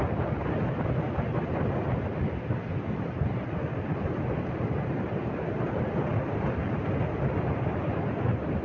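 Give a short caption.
Steady, loud wind rush on the microphone with vehicle and road noise from riding along at speed.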